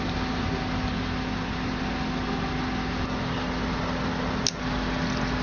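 Steady mechanical hum of a motor or fan, holding one low tone, with a single sharp click near the end.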